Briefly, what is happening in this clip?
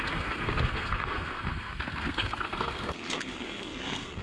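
A mountain bike being ridden over dirt and rocky singletrack: a continuous rushing noise of tyres and air, with the bike knocking and rattling over the rough ground.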